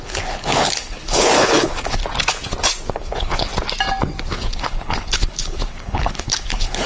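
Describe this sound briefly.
A person slurping noodles from a spicy broth, three long noisy slurps, with wet chewing and small mouth clicks between them.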